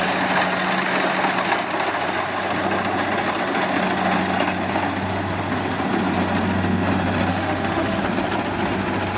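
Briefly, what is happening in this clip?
Kubota DC70 Plus rice combine harvester running while it cuts and threshes a rice crop.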